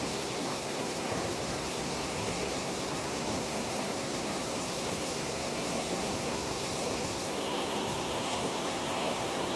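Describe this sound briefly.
Waterfall on Spruce Brook pouring over a rock ledge into a pool, a steady rushing hiss; the brook is running high after heavy rain.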